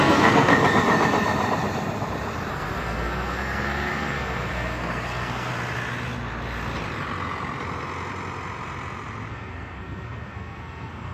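Amtrak passenger train's cars rolling past on the rails, loud at first and falling away over about two seconds as the train moves off, leaving a low rumble that slowly fades.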